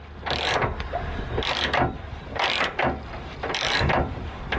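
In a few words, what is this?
ratchet wrench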